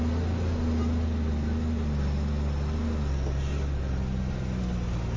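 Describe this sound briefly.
Truck's diesel engine running at low speed, heard from inside the cab.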